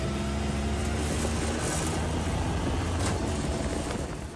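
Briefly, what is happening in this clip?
Side-by-side UTV engine running under throttle in the open cab, its pitch rising and falling as the vehicle speeds up and eases off, over a low rumble with tyre and wind noise on the dirt trail.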